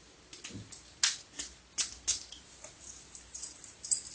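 A few faint, short clicks from a small perfume bottle being handled: four spaced about half a second apart, then a few more near the end.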